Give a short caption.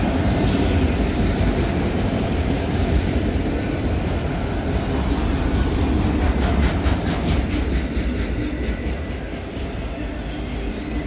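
Freight train cars rolling past close by: a steady, loud rumble of steel wheels on rail with clickety-clack over the rail joints.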